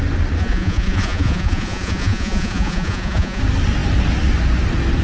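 City street traffic in the rain: a steady hiss with a continuous low rumble of vehicles.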